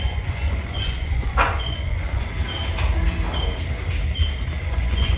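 Dove's wings flapping as it mounts its mate: a sharp rustle about one and a half seconds in and fainter ones later. Behind it, a short high chirp repeats about once a second over a steady low hum.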